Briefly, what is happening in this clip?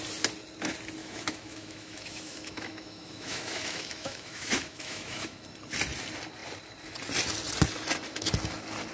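Leaves and twigs rustling and crinkling against the phone as it is pushed through pear tree branches, with irregular handling knocks and clicks.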